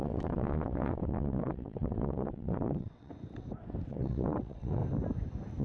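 Wind buffeting the camera microphone in uneven gusts, with people chatting in the background. A faint steady high buzz sets in about halfway through.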